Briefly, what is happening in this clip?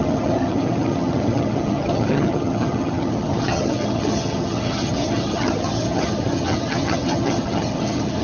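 Long steel ladle scraping and knocking against a large aluminium pot as onion-tomato masala is stirred, frying and sizzling in oil.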